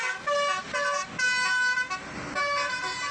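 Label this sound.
bus horn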